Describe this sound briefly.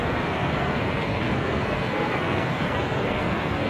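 Steady rushing noise of a swollen, flooded brown river in spate, mixed with falling rain.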